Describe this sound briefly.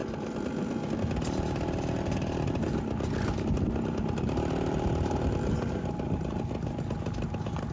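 Motorcycle engine running steadily as it is ridden.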